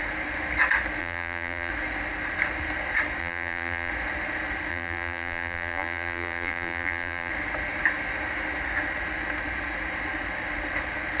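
Steady hiss of an old camcorder videotape recording, with a few sharp clicks: the loudest just over half a second in, another about three seconds in, and fainter ones later.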